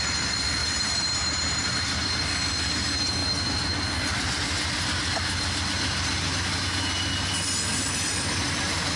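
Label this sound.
diesel locomotive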